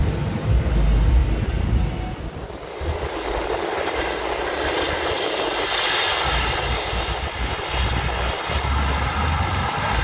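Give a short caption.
A Boeing 737-700's CFM56 turbofan jet engines running on the runway.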